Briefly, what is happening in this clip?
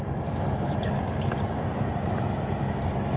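Small boat engine running steadily at low speed, a low even hum.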